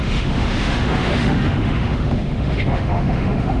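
Wind buffeting the microphone over water splashing and rushing along a boat's hull around a sailfish held by the bill at the boat's side. The noise is steady, with no sharp knocks or shots.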